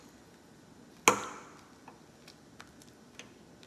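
Metal fork clinking against a dinner plate while cutting food: a sharp clink at the start, a louder ringing clink just over a second in, then a few light ticks.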